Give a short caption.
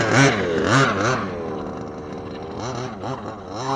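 Redcat Rampage MT V3 RC monster truck's two-stroke gas engine revving up and down as it is driven, its pitch climbing and falling over and over.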